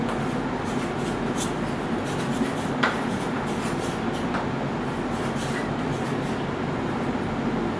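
Steady background hum with faint, scattered scratching of chalk writing on a slate, and a small click about two and a half seconds in.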